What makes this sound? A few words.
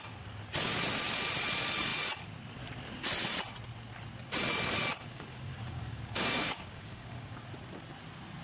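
air ratchet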